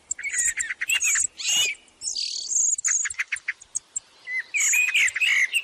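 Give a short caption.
Eurasian blackbird singing.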